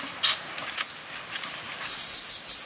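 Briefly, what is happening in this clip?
Insects and birds chirping.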